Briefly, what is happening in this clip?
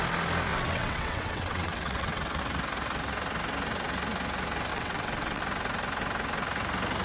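Massey Ferguson MF4708 tractor's four-cylinder diesel engine running steadily as the tractor is driven at low speed.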